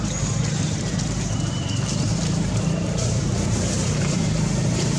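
Outdoor background: a steady low hum, with a few short high bird chirps about two and three seconds in.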